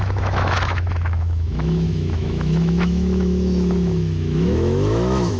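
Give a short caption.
Polaris RZR turbo side-by-side's twin-cylinder engine driven hard through mud, heard from on board.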